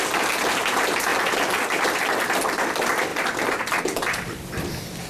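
Audience applauding, the clapping thinning out and dying away about three and a half to four and a half seconds in.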